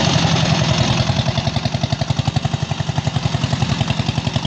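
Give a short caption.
Single-cylinder diesel engine of a two-wheel walking tractor running with a rapid, even chugging as the tractor labours and bogs down in paddy mud.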